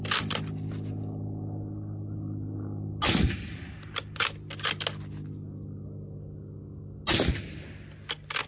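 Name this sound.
rifle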